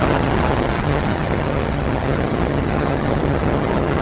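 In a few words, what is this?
surf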